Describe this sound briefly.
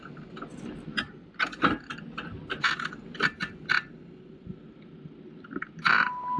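Folding bicycle rattling and clicking while being ridden over a paved path.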